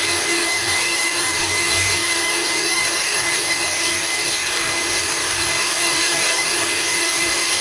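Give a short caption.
Cordless drill running steadily, its bit grinding into a glass bottle that is being cooled with a trickle of water from a hose.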